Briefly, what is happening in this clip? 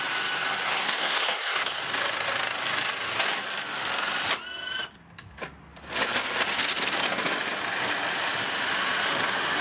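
Makita XGT PB002G 40V cordless brushless band saw running and cutting into a bundle of loose tubes packed inside a metal pipe.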